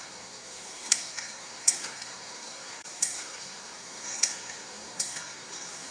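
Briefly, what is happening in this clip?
Automatic drip coffee bag packing machine running.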